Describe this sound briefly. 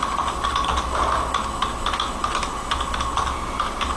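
Typing on a computer keyboard.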